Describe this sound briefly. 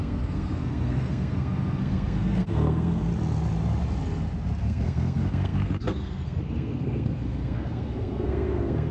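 Performance car exhausts revving and accelerating as cars pull away one after another, in short takes broken by sudden cuts.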